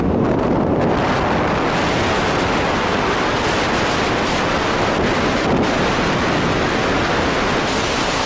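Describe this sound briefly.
Steady wind rush buffeting a microphone mounted outside a moving Mercedes-Benz SLK350, mixed with tyre and road noise.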